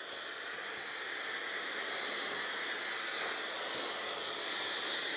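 Deenkee DV-888DC-HXW-2 cordless stick vacuum running in turbo mode: a steady high motor whine over rushing air as the floor head is pushed over carpet, sucking up debris.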